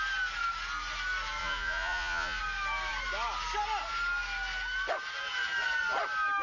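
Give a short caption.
Several police car sirens wailing at once, their slow rising and falling tones overlapping, with officers shouting over them.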